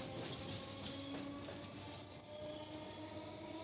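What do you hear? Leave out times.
Electric suburban local train (EMU) running, with a steady whine that slowly rises in pitch.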